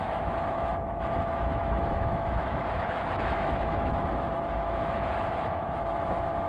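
Steady drone of a boat under way, with a constant hum tone over rushing noise, cutting in after a sharp click.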